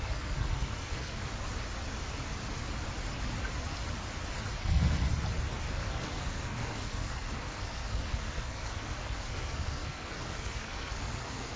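Wind and road noise in a slowly moving car: a steady rush over a low rumble, with a louder low thud about four and a half seconds in.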